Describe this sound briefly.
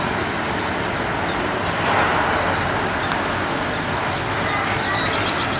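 Steady background noise of a railway station.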